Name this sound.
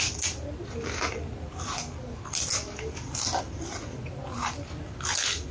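chewing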